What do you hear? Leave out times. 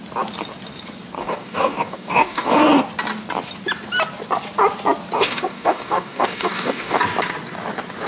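Very young French bulldog puppies whimpering and crying.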